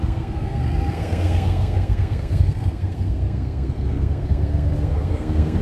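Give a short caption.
Road traffic running steadily with a low rumble.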